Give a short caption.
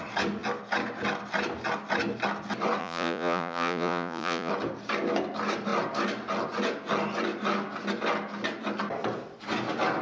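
Hand plane shaving the underside of a piano's wooden pin block in rapid, repeated short strokes, with a few brief pauses. The pin block is warped, and a section is being planed off so the hammer shanks stop hitting it.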